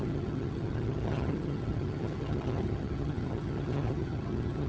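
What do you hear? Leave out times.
Steady drone of a vehicle driving on a wet highway, heard from inside the cabin: engine and tyre noise with rain and windshield wipers.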